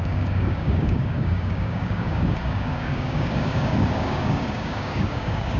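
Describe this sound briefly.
Road traffic with heavy vehicle engines running.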